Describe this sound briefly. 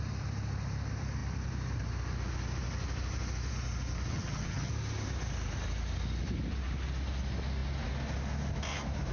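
Żuk van's swapped-in ZMZ-405 fuel-injected four-cylinder engine running steadily as the van drives over a rough dirt track, a constant low engine drone.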